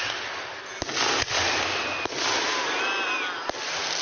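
Aerial fireworks shells bursting: about five sharp bangs at uneven intervals, two of them close together, over a continuous noisy wash.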